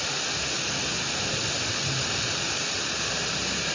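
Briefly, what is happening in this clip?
Floodwater rushing in a steady, even roar through a flood-damaged dam and its spillway gates.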